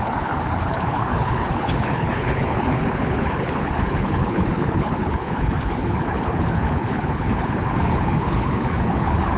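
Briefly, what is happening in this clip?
Road traffic on a busy multi-lane street: cars passing with a steady rush of engine and tyre noise.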